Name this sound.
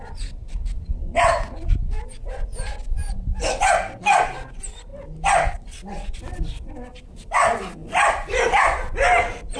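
dog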